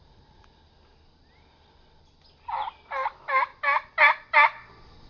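Turkey calling: a series of six loud, evenly spaced notes, about three a second, beginning around the middle.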